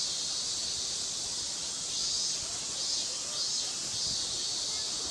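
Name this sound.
insects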